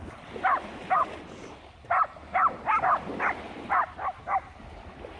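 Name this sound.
dog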